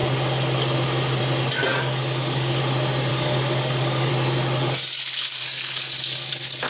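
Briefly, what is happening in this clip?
Metal ladle clinking and scraping against a wok as hot oil is swirled around, over a steady low hum.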